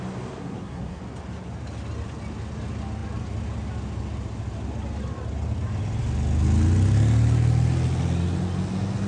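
Street traffic with a vehicle passing: a low engine rumble swells to its loudest about six and a half seconds in and then fades away.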